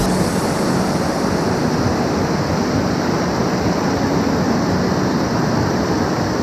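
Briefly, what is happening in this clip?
Steady rush of a stream pouring over a low weir, the water high and fast after heavy rain.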